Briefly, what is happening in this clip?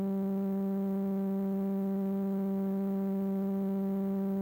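A steady electrical hum with a row of higher overtones, unchanging throughout: line hum on the audio of a video feed with no signal.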